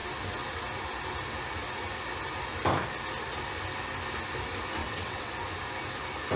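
Electric stand mixer running with a steady whir while it kneads a sticky dough. A sharp knock comes about two and a half seconds in, and a lighter one near the end.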